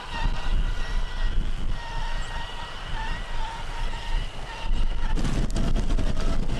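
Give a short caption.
Sensored brushless electric motor of a Traxxas TRX-4 RC crawler truck whining as it drives through grass and mud.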